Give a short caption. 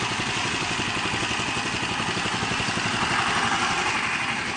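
8 HP Honda single-cylinder four-stroke engine running steadily under the load of belt-driven alternators, its gasoline cut off and hydrogen from HHO dry cells feeding the intake; the owner judges from its running that it is running too rich.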